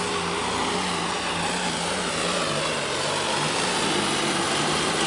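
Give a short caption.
John Deere pulling tractor's engine running hard under load as it drags a weight-transfer sled, with a thin high whistle above it that climbs slowly.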